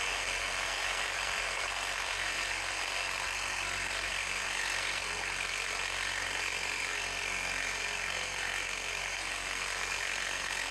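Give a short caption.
DeWalt DCS382 cordless reciprocating saw running hard as it cuts down the head of a bolt set in a wooden beam.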